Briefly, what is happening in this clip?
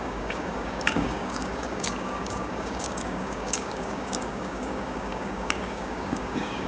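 Close-miked eating of rice and curry by hand: steady chewing and biting, with many short wet mouth clicks and smacks throughout.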